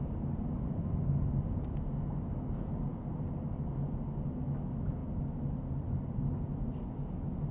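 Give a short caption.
Steady low drone of a car's engine and tyres at slow driving speed, heard from inside the cabin.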